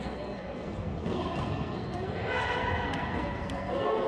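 Basketball bouncing on a gym floor during play, with players and spectators calling out, echoing in a large hall.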